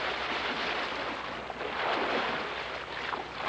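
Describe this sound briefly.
Water splashing and churning in uneven surges, a swimmer struggling in dock water.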